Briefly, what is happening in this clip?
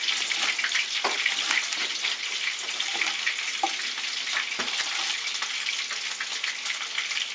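A knife crunching through the crisp breaded crust of fried pork cutlets in short crackles.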